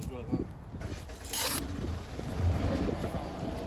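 Phone microphone rubbing and brushing against a hi-vis vest, with a sharp scuff about one and a half seconds in. A low, steady engine hum comes in near the end.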